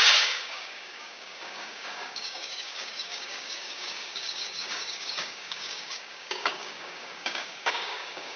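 A short loud rush of noise at the very start, then a butcher's knife scraped rapidly back and forth along a honing steel for a few seconds, a fast run of metal-on-metal strokes. Near the end come a few separate short scrapes as the knife cuts into a pork carcass.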